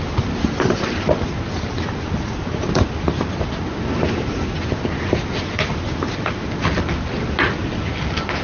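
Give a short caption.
Hands handling packaging: scattered crinkles and rustles of bubble wrap and stiff paper.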